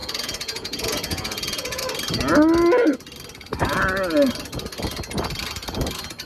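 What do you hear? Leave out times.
Cattle bawling.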